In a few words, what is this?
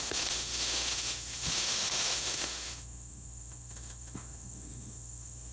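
plastic bag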